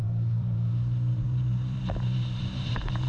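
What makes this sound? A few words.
jet ski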